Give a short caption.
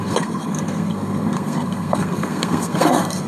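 A steady low background hum with scattered light clicks and taps, typical of hands handling a plastic tub of compost.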